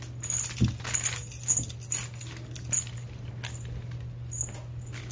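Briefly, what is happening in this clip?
Small bell on a cat teaser wand jingling in light, irregular shakes, with soft ticking and rustling.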